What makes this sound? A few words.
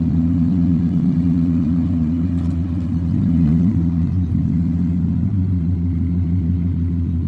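truck engine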